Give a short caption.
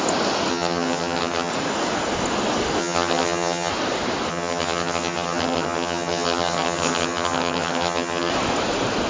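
Sea surf washing on the shore, a steady rush that swells and eases slowly.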